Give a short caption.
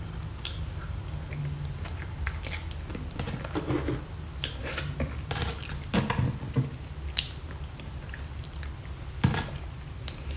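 Close-miked chewing of raw salmon sashimi: soft, wet mouth sounds with scattered sharp clicks.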